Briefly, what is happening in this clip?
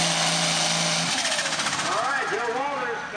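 Turbocharged diesel pulling tractors at full throttle under heavy load, dragging a weight-transfer sled. The first holds a steady note.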